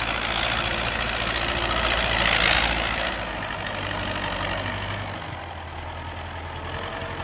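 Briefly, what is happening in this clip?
Belarus MTZ-50 tractor's four-cylinder diesel engine running under load as it pulls a plough.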